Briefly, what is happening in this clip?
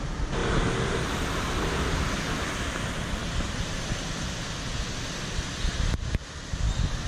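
City street noise of traffic with wind on the camera's microphone, broken by several abrupt cuts.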